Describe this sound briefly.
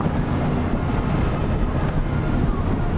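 Boat engines running steadily, a loud, even rumble mixed with the rush of water.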